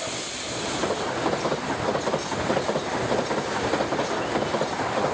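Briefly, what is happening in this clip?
LNER A4 Pacific steam locomotive standing still, with a steady high hiss of escaping steam.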